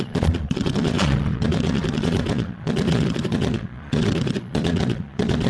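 Automatic machine-gun fire in long rapid bursts, broken by short pauses about every second or two.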